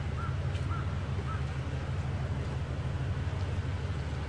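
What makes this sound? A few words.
bus engine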